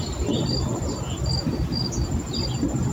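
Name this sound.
insects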